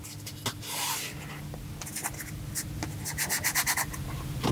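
Pokémon trading cards rubbing and sliding against each other as they are handled and flipped through, quiet, with a sharp tap right at the start and a run of quick light flicks about three seconds in.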